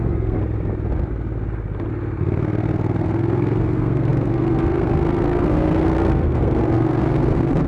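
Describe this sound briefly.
Honda NC700's 670 cc parallel-twin engine running under way on the motorcycle, its pitch rising and falling as the throttle opens and closes.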